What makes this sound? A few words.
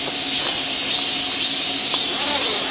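insects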